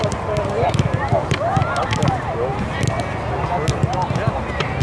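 Soccer balls being kicked and passed by many players at once: a dozen or so sharp, irregular kicks, one of the louder ones about three seconds in. Boys' voices chatter faintly underneath.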